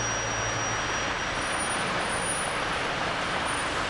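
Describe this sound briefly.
Busy bus-station traffic: diesel engines of red double-decker buses and black cabs running and passing close, under a steady wash of street noise.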